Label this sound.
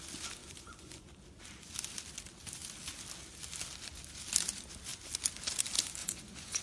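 brush rustling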